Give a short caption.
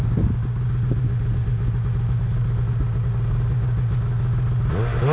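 2017 Arctic Cat M8000 ProClimb snowmobile's two-stroke twin engine idling steadily.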